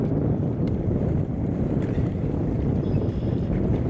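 Steady wind buffeting the microphone, with waves washing against the rocky shoreline underneath.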